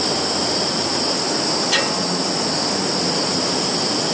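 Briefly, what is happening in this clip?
A chorus of field insects, mainly crickets, chirring on without a break at a high pitch, with a few faint clicks scattered through it.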